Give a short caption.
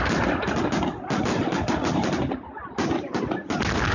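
Aerial firework shells of a batteria alla bolognese display bursting in rapid succession, a dense barrage of bangs running into one another with only a few brief dips.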